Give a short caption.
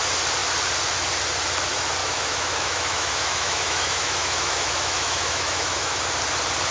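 Steady rushing hiss over a faint low drone from a distant narrow-gauge Lxd2 diesel locomotive setting off with its train.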